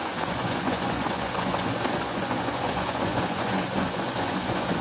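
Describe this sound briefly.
Steady hiss of falling rain, an even wash of noise with no single drops standing out.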